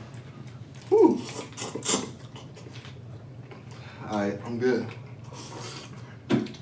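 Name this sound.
cough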